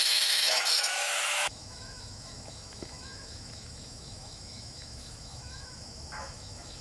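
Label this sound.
power saw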